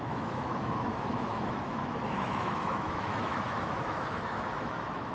Sound effects > Vehicles
cars passing5
Multiple cars driving on a busy wet asphalt road, 10 to 20 meters away. Recorded in an urban setting in a near-zero temperature, using the default device microphone of a Samsung Galaxy S20+.